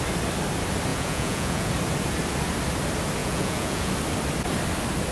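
Waterfall in flood after heavy cyclone rains: a loud, steady rush of falling water.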